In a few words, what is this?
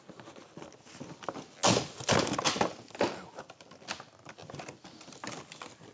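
handling noise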